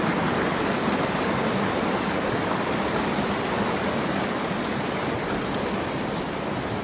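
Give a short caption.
Mountain creek running over rocks and through shallow riffles.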